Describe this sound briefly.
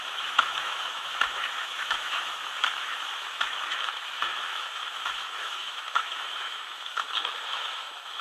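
Skis sliding over groomed snow.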